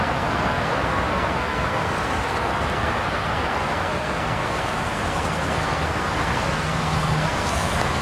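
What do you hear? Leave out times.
Steady rushing outdoor background noise with a low rumble underneath.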